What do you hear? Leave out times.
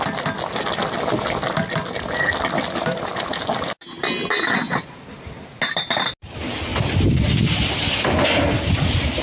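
Cooking sounds: pots, dishes and utensils clinking and clattering, over a steady noisy background. The sound cuts off abruptly several times.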